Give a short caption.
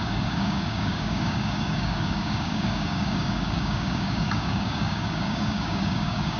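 Steady cabin noise inside a Boeing 777-300ER moving slowly back from the gate: an even low rumble with faint steady whining tones above it and a couple of faint clicks.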